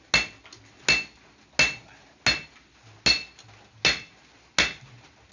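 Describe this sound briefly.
Hand hammer forging red-hot breaker-chisel steel on a steel anvil.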